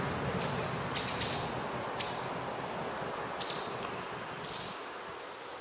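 Short, high chirps from a small animal, about six of them spaced unevenly over five seconds, over a low rumble that drops away about four and a half seconds in.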